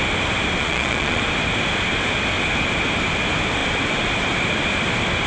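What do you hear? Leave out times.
Steady, unbroken rush of a big whitewater rapid on a river in high flood, at about 6,000 cfs.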